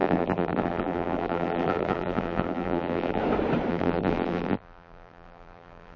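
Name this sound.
steam train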